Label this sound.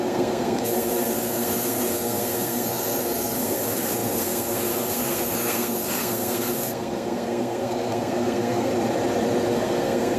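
airbrush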